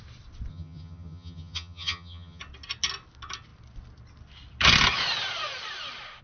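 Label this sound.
impact wrench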